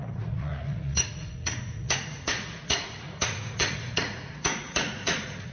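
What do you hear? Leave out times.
A hammer strikes a steel pry bar wedged behind wooden molding to drive it in.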